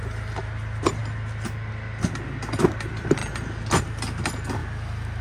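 Small-gauge 7 1/4-inch work train rolling slowly along the track, heard from on board: a steady low hum under irregular clanks and rattles as the cars jolt over the rails.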